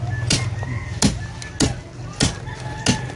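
A large knife chopping through a big sweetlips fish into the wooden slats beneath: six sharp chops, a little over half a second apart.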